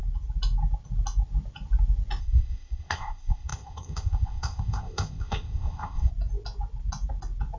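Pen stylus tapping and scratching on a tablet screen during handwriting: a rapid, irregular run of small clicks over a low rumble.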